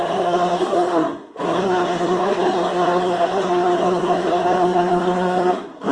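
Kitchen blender motor running loudly and steadily, blending the passion fruit mousse mix of condensed milk, cream and passion fruit juice. It cuts out briefly about a second in and again near the end, restarting each time.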